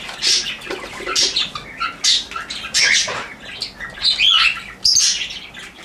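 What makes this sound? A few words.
canary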